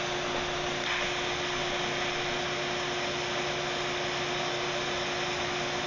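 TIG welding arc at about 125 amps: a steady electric hum and hiss, with a short burst of louder hiss about a second in.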